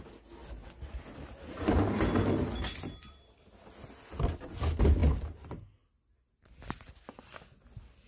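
Handling noise: rustling, rubbing and dull thumps as someone moves about right by a phone's microphone, louder twice, about two and five seconds in. The sound cuts out completely for under a second soon after the second loud spell.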